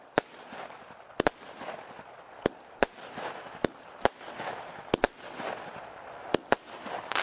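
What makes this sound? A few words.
firework cake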